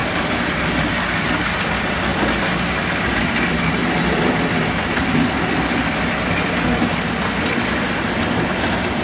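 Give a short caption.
HO scale model train running along the layout's track, a steady rolling noise of its wheels on the rails.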